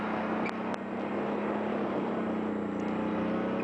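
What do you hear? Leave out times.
Golf cart driving along, its motor giving a steady hum over the rush of wind and wheels.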